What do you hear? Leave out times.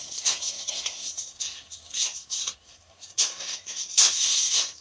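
Feet shuffling and scuffing on loose gravel in short, irregular crunches.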